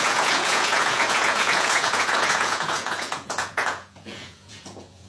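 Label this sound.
applause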